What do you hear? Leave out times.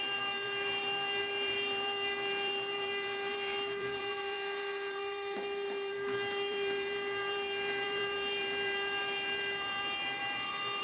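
CNC-1218 router spindle running at a steady high whine while its bit grinds into a stone slab, cut wet under a water coolant jet. The whine holds one pitch with several overtones above a constant grinding hiss.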